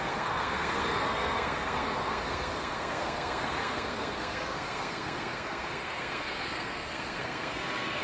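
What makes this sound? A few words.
jet engine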